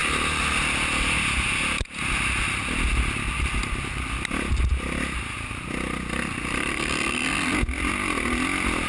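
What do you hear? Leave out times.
Dirt bike engine revving up and down continuously while being ridden, heard from a helmet-mounted camera, with a low wind rumble on the microphone.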